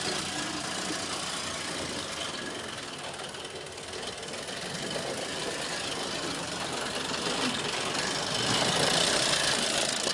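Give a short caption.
Live-steam Mamod/Bowman hybrid model locomotive chassis running fast with a rapid chuff and rattle of wheels on the rails.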